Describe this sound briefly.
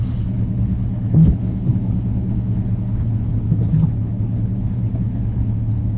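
Steady low rumble of car engine and road noise heard from inside a moving car.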